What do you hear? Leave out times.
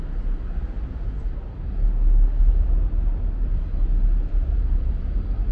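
Outdoor street ambience picked up on a walk.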